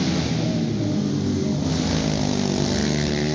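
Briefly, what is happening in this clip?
Several racing quads (sport ATVs) lapping a dirt track. Their engines repeatedly rev up and drop off through the turns, and several run at once with overlapping pitches.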